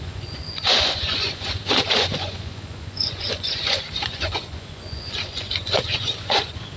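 Scattered soft rustles and crackles of grass and a nylon cast net as fish caught in it are moved about, a few separate rustles, with faint high insect chirps between them.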